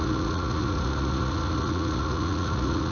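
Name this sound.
electric motor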